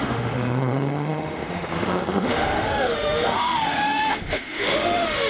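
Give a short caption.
FPV racing quadcopter's iFlight Xing-E 2207 brushless motors and propellers, heard from the onboard camera. They whine constantly, swooping up and down in pitch as the throttle changes, over a steady rush of wind.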